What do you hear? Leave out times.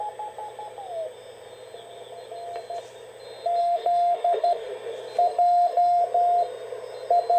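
Morse code (CW) station heard through the speaker of a Ten-Tec T-Kit 1056 direct-conversion receiver on the 40-meter band.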